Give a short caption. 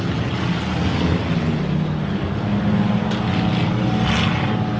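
Several demolition-derby cars, 1990s and newer, with their engines revving up and down over one another, and now and then the knock of a car-to-car hit.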